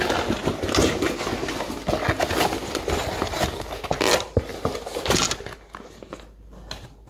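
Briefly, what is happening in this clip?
Rustling, crinkling and soft knocks as a cut-open match football's layers and black rubber bladder are handled and turned over.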